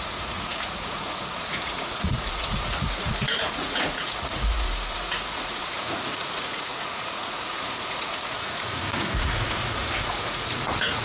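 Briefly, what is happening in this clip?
Pakoras of onion-and-potato batter deep-frying in hot oil in a wok: a steady sizzle with a few sharper crackles and spatters.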